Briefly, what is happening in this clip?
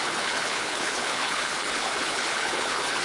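Steady rain falling on leaves and foliage.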